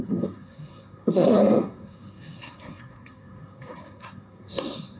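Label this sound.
drinking glass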